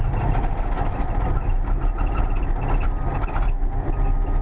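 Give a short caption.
Large diesel engine of an earthmoving machine running steadily under load, heard from inside the operator's cab: a constant low drone with no pauses.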